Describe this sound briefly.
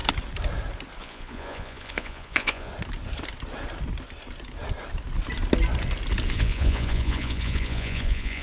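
Mountain bike riding down a dirt singletrack: a steady low rumble of the tyres rolling over dirt.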